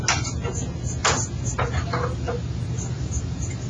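Graphite pencil scratching on drawing paper: several short, separate strokes, over a steady low hum.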